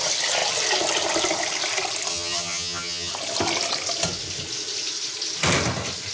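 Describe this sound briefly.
Meat stock being poured over parboiled rice in a metal pot: a steady splashing pour.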